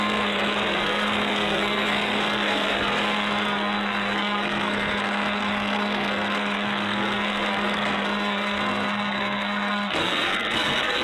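Onboard sound of a radio-controlled model F-18 in flight, heard through a small onboard camera's microphone: loud rushing airflow over a steady motor hum, which settles to a lower pitch just after the start. The hum stops about ten seconds in as the motor is cut, the rushing goes on during the glide down, and it ends abruptly near the end as the plane comes to rest in the grass.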